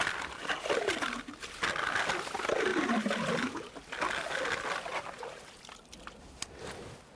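Hand ice auger grinding and scraping as it is turned through metre-thick river ice, in uneven strokes with swooping changes in pitch. The sound drops away about six seconds in as the auger is lifted out of the hole.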